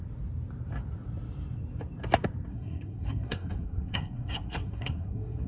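Scattered, faint metallic clicks and taps as a magnetic pickup tool on a flexible shaft is worked up among a Ford Y-block's crankshaft throws and connecting rods, the strong magnet catching on the throws; a low steady hum underneath.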